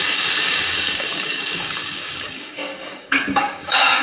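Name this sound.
pouring water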